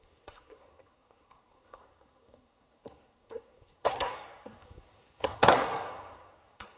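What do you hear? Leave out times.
Plastic three-pin Molex connectors being tugged and worked loose from a metal strobe box: scattered clicks, rubbing and scraping of plastic on the aluminium case.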